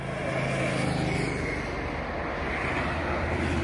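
A motorcycle passing along the road, its engine loudest about a second in, over a steady rush of road traffic.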